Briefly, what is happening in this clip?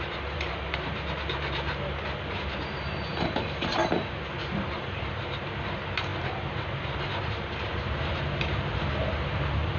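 A metal spoon scraping and rubbing flour through a fine-mesh stainless-steel strainer.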